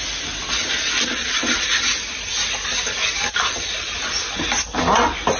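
Onions in butter with brown sugar and balsamic vinegar sizzling faintly in a frying pan, with a few light taps of a wooden spatula. Near the end comes a short, louder vocal sound whose pitch bends up and down.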